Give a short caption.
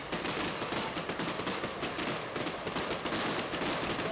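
Fireworks display.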